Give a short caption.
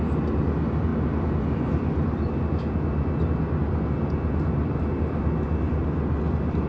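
Steady drone of an Airbus A319's jet engine and rushing airflow heard inside the cabin from a window seat beside the engine, with several steady low hum tones underneath.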